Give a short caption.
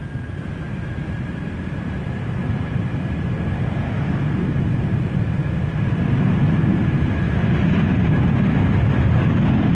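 Airbus A320-232's twin IAE V2500 turbofan engines spooling up for take-off.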